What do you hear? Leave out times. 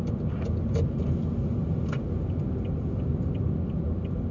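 Steady road and engine rumble of a car being driven, heard from inside the cabin, with a few light knocks.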